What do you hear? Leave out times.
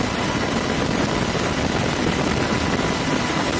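Steady aircraft turbine noise, a constant rushing drone with a thin high whine that holds one pitch and never changes.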